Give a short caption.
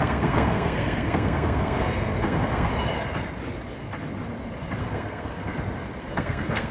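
Freight train of container wagons passing close by at speed, its wheels clicking over the rail joints under a continuous rattle and rush of noise.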